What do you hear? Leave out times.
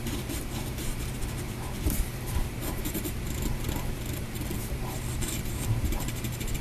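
Graphite pencil scratching across paper in short, repeated strokes while a drawing is inked in, over a steady low hum.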